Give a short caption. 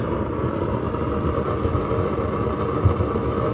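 A steady mechanical hum, like a machine running.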